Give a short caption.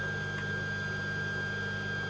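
Stepper motors of a DIY 3D printer driving the Z axis during homing, a steady high whine over a low hum.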